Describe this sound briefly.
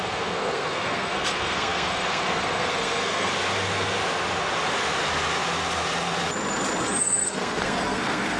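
Street traffic and a minibus engine running as the minibus pulls up to a bus stop.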